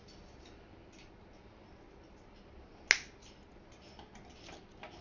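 Scissors snipping through small hard plastic toy pieces: faint clicks and snips, with one sharp, loud snap about three seconds in as a piece is cut through.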